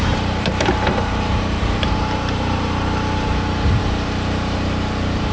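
A steady, droning engine hum from a motor idling nearby, with a few light clicks and knocks of parts being handled.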